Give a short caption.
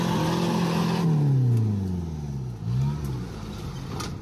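Off-road 4x4's engine revved hard again and again, pitch rising and falling about a dozen times, as the vehicle struggles stuck in a deep mud hole with its mud tyres spinning and throwing mud.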